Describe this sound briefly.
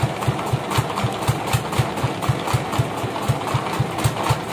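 The engine driving a band sawmill, running steadily without cutting.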